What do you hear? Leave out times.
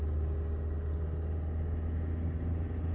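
Car engine and road noise heard from inside the cabin while driving.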